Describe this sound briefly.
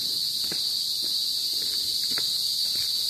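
A steady, high-pitched insect chorus with a walker's footsteps on a concrete road at an even pace.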